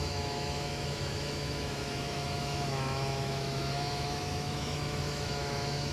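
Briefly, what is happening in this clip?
Pneumatic 3x4 sander with a foam abrasive pad running steadily, sanding a flat MDF panel as the robot arm moves it.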